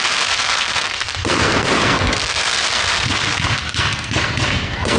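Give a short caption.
Professional fireworks display: a dense, continuous crackle and pop of bursting shells and cakes.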